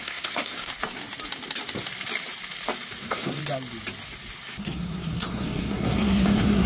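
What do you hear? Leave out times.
Chopped onions sizzling in hot oil in a steel kadhai, stirred with a steel spatula that scrapes and clicks against the pan.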